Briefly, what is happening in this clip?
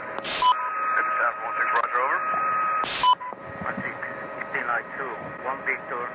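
Military radio chatter: voices through a narrow, crackly two-way radio channel.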